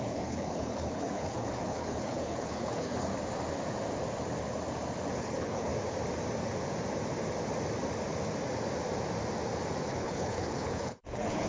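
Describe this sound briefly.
Muddy floodwater rushing fast over a road and pouring down stone steps and a concrete channel: a steady rushing noise.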